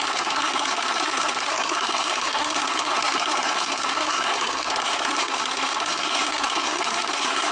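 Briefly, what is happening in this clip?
Film projector running: a steady mechanical whirr with a constant high whine in it, unchanging throughout.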